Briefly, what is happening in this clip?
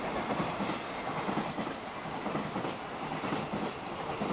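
Freight wagons behind an EF210 electric locomotive passing, their wheels clattering over rail joints.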